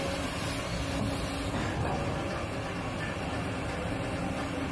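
JCB tracked excavator's diesel engine and hydraulics running steadily as the boom lowers the bucket into the earth, with two sharp knocks about one and two seconds in.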